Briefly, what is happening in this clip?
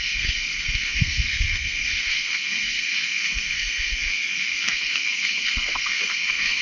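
Night insect chorus.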